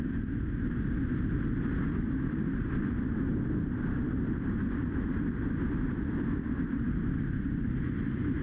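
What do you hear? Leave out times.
Dirt bike engine running steadily under way, mixed with wind rushing over the helmet-mounted camera.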